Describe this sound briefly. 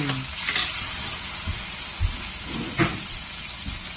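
Chopped chilies, garlic and shallots sizzling in hot oil in a wok, stirred with a metal spoon that clicks and scrapes against the pan.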